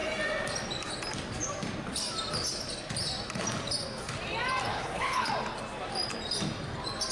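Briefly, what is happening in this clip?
Basketball bouncing on a hardwood gym floor as it is dribbled, with voices from the crowd and players going on throughout in the echoing gymnasium.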